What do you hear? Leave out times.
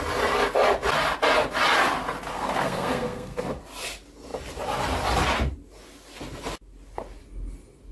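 Cardboard templates being handled and slid across a plywood tabletop: a few light knocks first.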